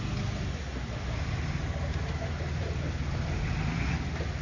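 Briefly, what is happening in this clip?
Komatsu D31P bulldozer's diesel engine running steadily, with a few sharp metallic clanks.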